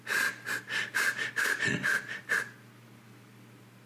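A person making a quick run of about seven short breathy sounds over two seconds or so, then quiet room noise.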